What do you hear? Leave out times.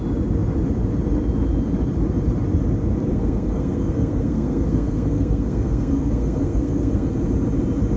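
McDonnell Douglas MD-88 heard from the cabin while landing, its rear-mounted Pratt & Whitney JT8D engines running steadily with a faint high whine.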